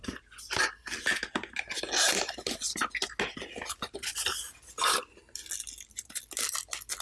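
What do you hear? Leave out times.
Paper and plastic packaging rustling and crinkling as a TV remote control is lifted from its box, slid out of a paper sleeve and turned over in its clear plastic film: irregular crackles and small knocks.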